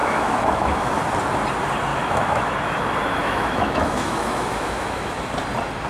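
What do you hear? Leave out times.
Steady road traffic noise.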